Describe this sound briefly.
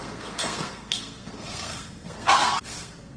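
Plastic bag of dry pasta crinkling in several short bursts as the pasta is tipped into a pot of boiling water.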